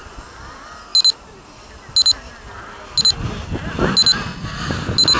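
Radio-control transmitter beeping with short high beeps about once a second. From a little past halfway, gusting wind buffets the microphone with a rising low rumble.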